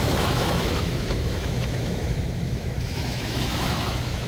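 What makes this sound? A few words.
sea waves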